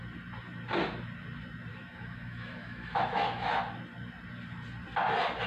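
Knife slicing longganisa sausage on a cutting board, giving separate sharp knocks: one about half a second in, a quick run of about three around the middle, and the loudest near the end.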